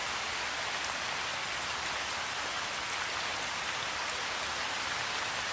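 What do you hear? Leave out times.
Soft, steady rain falling on a pond's surface and the grass and shrubs around it, an even hiss with a few sharper drop ticks.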